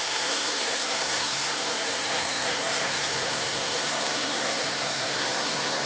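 Corded Makita jigsaw cutting through a thick sheet of 5 mm acrylic, its motor running steadily at constant speed.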